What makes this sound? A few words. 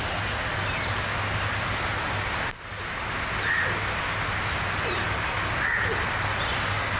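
chicken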